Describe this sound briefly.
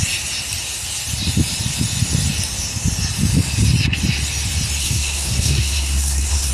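Steady hiss of water running from a garden hose, with rubbing as hands scrub a dog's wet, soapy coat. Irregular low rumbles come and go.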